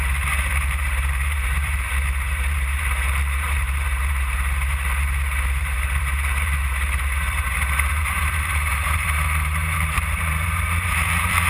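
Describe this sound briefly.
2008 Yamaha R1's inline-four engine running steadily at road speed, heard from a camera mounted on the bike.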